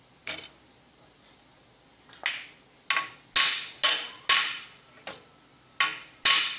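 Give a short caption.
Sharp metal-on-metal knocks on steel clamps and workpiece, each with a brief ring. There is about ten in all.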